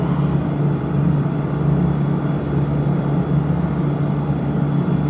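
Steady noise of blowing air with a constant low hum, from a fan running in the room.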